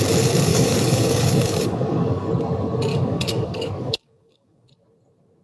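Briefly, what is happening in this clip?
Self-shielded flux-cored arc welding with .035 in. Innershield NR-211-MP wire.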